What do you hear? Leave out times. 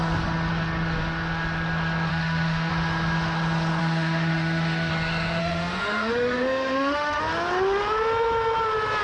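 Radio-controlled model boat's motor running under way, a steady pitched drone over the hiss of spray from the hull.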